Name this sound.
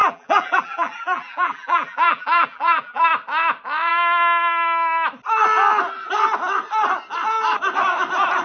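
laughter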